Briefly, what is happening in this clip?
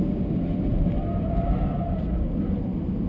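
BMW 320d Touring's four-cylinder turbodiesel engine pulling at track speed, heard inside the cabin together with road and wind noise.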